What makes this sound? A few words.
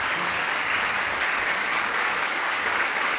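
applause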